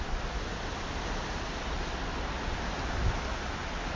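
Hurricane wind and rain: a steady rushing noise, with gusts buffeting the microphone in irregular low rumbles, strongest about three seconds in.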